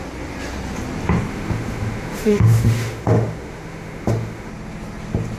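A mixing bowl and wooden spatula being handled: four sharp knocks about a second apart, the second the loudest.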